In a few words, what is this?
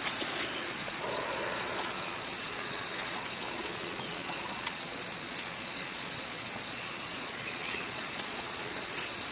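insects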